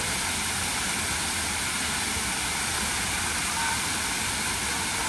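Water from a tiered cascade fountain pouring over its basin edges into the pool, a steady, even rush that does not change.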